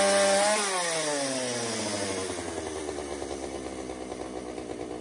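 Two-stroke McCulloch Mac Cat 839 chainsaw held at high revs, then let off the throttle about a second in. The revs drop over a couple of seconds to a steady, even idle: the cheap secondhand saw is running again after its repair.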